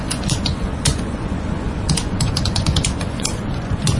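Typing on a computer keyboard: a run of separate, irregularly spaced keystroke clicks, the first the sharpest.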